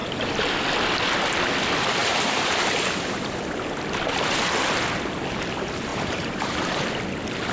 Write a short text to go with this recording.
A wonderful Sunny day on an island in the middle of the Indian ocean. Sound recorded on a portable Zoom h4n recorder